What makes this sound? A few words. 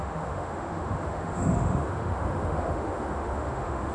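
outdoor ambience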